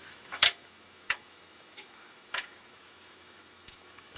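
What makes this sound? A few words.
hand tools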